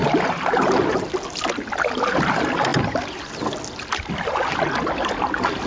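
Sea water sloshing and splashing close to the microphone at the surface, with scattered small clicks and knocks.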